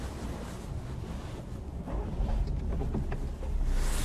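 Low rumbling noise on a phone's microphone as the phone is handled and moved about, with a few faint taps in the second half.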